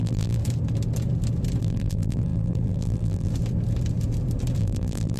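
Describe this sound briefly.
Steady low drone of a car's engine and tyres on a wet highway, heard inside the moving car.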